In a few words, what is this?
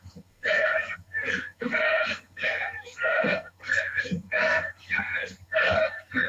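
breathing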